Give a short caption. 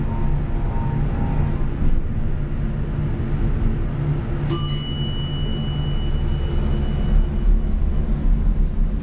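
Midstate hydraulic elevator car travelling with a steady low hum.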